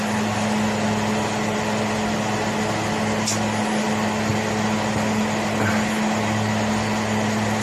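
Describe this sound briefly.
KANAZAWA electric tower fan running: a steady rush of air over a constant low motor hum.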